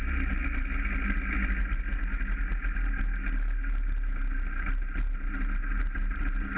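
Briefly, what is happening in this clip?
Small motorbike engine running under way, its revs rising and falling a few times.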